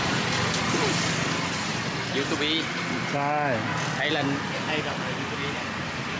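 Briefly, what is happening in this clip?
Road traffic passing along the street.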